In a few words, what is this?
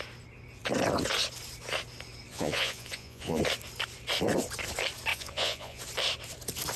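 dog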